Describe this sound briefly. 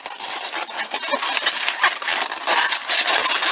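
Inflated 260Q latex modelling balloons being twisted and squeezed by hand: a continuous dense rubbing and squeaking of the rubber, full of small crackles and ticks.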